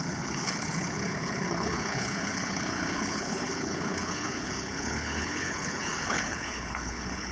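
Van engine running at idle and low speed as it moves off, a steady hum with two short sharp clicks near the end.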